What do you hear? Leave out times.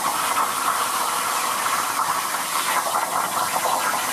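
Hypertherm plasma cutter on a CNC table cutting quarter-inch steel plate at 45 amps: a loud, steady hiss of the arc and air.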